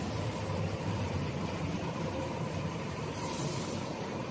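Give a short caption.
Pulp-moulding factory machinery running with a steady hum over a low rumble, broken by a few short hisses of released air at irregular intervals.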